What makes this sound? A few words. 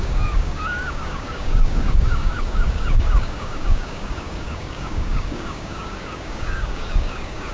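birds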